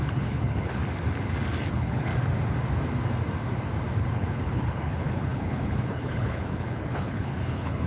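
Steady low rumble of city traffic, with no voices over it.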